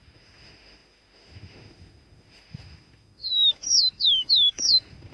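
A caboclinho, a Sporophila seedeater, singing one short phrase of five loud, clear whistled notes, each sliding downward in pitch, about three and a half seconds in.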